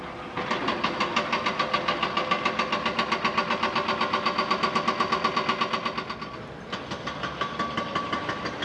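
Messerschmitt Bf 109 E-3's Daimler-Benz DB 601 engine running on the ground, with a regular pulsing about seven times a second. The pulsing is louder for the first six seconds, then drops in level.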